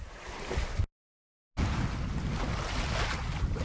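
Wind buffeting the microphone as a loud low rumble over the wash of choppy open-sea waves, cut to dead silence for well under a second about a second in, then resuming.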